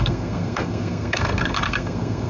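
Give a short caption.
Typing on a computer keyboard.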